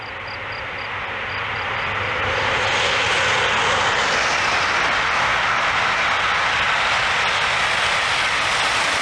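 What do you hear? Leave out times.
ICE 1 high-speed electric train approaching and passing at about 250 km/h.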